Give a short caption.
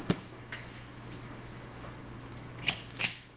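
Paper pages and stiff document folders handled on a desk, with faint rustling and a few sharp clicks.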